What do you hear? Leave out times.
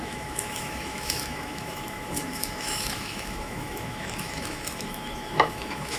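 Egg omelette cooking in a square nonstick pan: light sizzling, with a plastic spatula tapping and scraping against the pan as the omelette is lifted and rolled.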